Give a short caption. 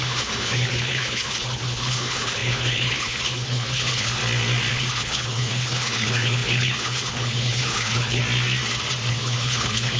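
Small portable electric cement mixer running, its motor humming steadily while wet concrete tumbles and sloshes in the turning drum.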